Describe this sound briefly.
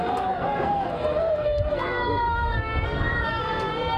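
Voices calling out across an outdoor football field, with no clear words.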